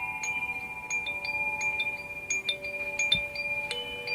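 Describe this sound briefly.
Chimes ringing gently and continuously.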